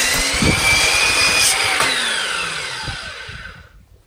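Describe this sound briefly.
DeWalt mitre saw motor running with a steady whine.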